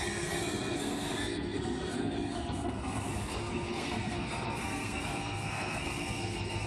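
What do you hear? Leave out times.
New Holland CR9090 combine harvester running under load while harvesting rapeseed. A steady deep engine drone carries higher machinery whines that drift slightly in pitch as the combine turns.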